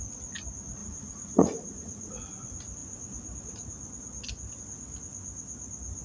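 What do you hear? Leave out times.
Sharp cracks of shots at a row of cans and bottles, spaced out and irregular.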